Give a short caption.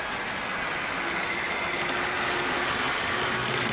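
Heljan Class 17 Clayton model locomotive running on the track with six coaches in tow: the electric motor whirring, with wheel noise on the rails, growing steadily louder as it approaches.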